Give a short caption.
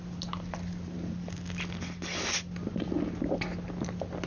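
Close-miked mouth sounds of a person eating spoonfuls of soft tiramisu cake: irregular wet chewing and smacking. A steady low hum runs underneath.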